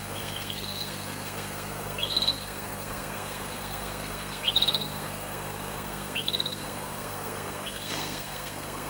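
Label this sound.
bird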